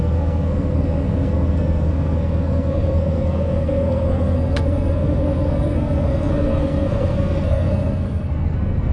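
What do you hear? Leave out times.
Scania S650's V8 diesel running at a steady cruise with tyre and road noise, heard from inside the cab.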